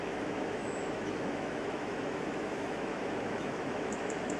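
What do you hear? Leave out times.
Steady rush of flowing river water.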